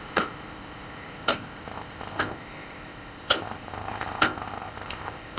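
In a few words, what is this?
grandfather clock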